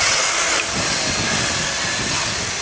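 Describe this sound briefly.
Radio-controlled cars racing on asphalt, their small motors whining and sweeping up and down in pitch as they speed past, over a steady hiss of tyre and drivetrain noise.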